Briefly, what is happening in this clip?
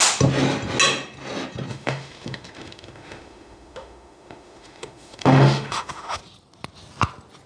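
Metal serving utensils and a porcelain plate being handled: about five sharp clatters and knocks spread through, with scraping and rubbing between.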